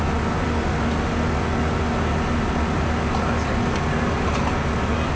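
Steady low rumble of airflow and engines heard inside the cockpit of an Airbus A320 in flight.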